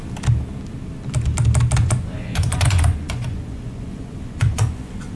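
Typing on a computer keyboard: quick runs of keystrokes in a few short bursts with pauses between, the densest bursts about one and two and a half seconds in.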